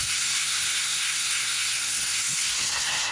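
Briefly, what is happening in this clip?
Steam hissing out of a stovetop pressure cooker as its weighted valve is lifted with a spoon to let the pressure out. It comes first as three short bursts.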